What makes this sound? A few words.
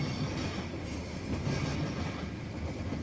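freight train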